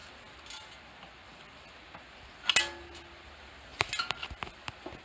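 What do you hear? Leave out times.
Scattered metallic clinks and knocks of tools and wired parts being handled during a wiring repair.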